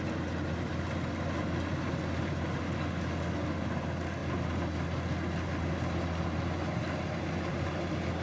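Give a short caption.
Kubota DC-105X combine harvester running steadily as it harvests rice: a constant low engine drone under a dense mechanical din from its cutting and threshing machinery.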